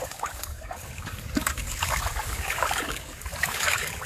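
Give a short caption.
Irregular splashing and sloshing of shallow muddy water, from hands and fish moving in the water and feet wading through it, over a steady low rumble.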